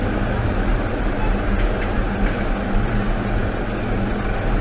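Steady background noise with a low mains hum: an even hiss with no distinct events.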